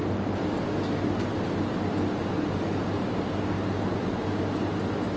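Steady hiss with a low hum underneath and no speech: the background noise of an open microphone line, with a few faint clicks.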